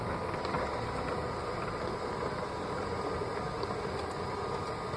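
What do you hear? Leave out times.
LGB 22460 model rack locomotive's electric motor and gearbox running steadily with a whirring whine, heard from on board the moving train.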